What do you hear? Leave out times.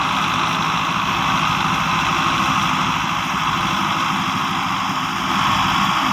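Two diesel tractors, a Belarus 510 and a Massey Ferguson 375, running steadily under load as they pull a heavily loaded sugarcane trolley.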